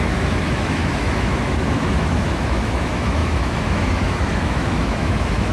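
Steady low rumble of outdoor background noise, with no distinct events.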